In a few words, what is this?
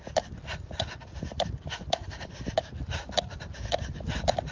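panting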